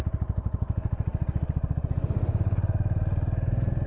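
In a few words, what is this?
motorcycle engine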